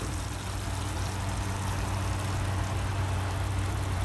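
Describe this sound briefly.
Steady low hum of an induction cooktop running under a frying pan, with a faint sizzle from the pan.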